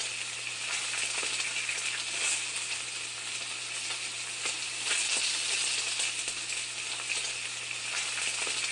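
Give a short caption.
Food frying in a hot pan: a steady sizzle with crackles, swelling louder a few times.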